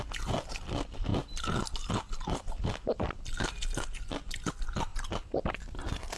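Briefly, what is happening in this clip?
Close-miked crunching and chewing of ice packed with frozen pomegranate seeds, a dense run of sharp crunches as chunks are bitten off and chewed.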